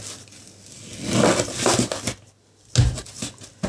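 Kitchen knife slicing through a slab of raw pork fat (salo), a rough scraping and cutting sound about a second in, followed by two short dull knocks on the cutting board near the end.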